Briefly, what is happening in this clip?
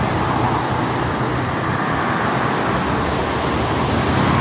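Steady multi-lane highway traffic: tyre noise and the engine hum of trucks, buses and cars passing.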